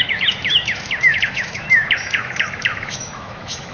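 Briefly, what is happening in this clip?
Songbirds chirping and singing in quick repeated notes and trills, with several calls overlapping.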